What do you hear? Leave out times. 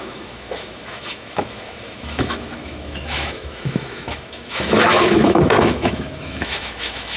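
Hands rolling and twisting donut dough on a floured table and setting the twists down on a wooden tray: soft rubbing and light taps.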